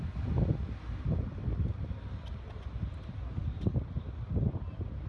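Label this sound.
car wind noise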